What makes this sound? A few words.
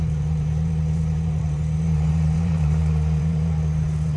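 car engine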